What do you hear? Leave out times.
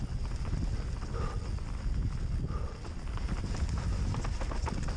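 Orbea Rallon full-suspension mountain bike descending a rough forest dirt trail at speed: a steady rumble of wind on a helmet camera's microphone and tyres on dirt, with many knocks and rattles of the bike over roots and rocks.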